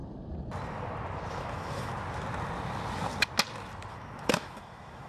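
Skateboard wheels rolling on concrete, then sharp clacks of the board striking a concrete ledge: two in quick succession about three and a half seconds in, and a third about a second later.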